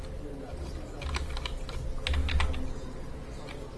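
Computer keyboard keys pressed in two quick clusters of clicks, about a second in and again past the middle, each with a dull thud from the desk.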